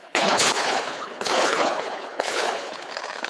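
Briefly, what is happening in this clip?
Many consumer fireworks and firecrackers going off at once in a continuous crackle of bangs and pops.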